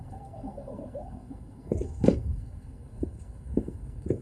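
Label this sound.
car interior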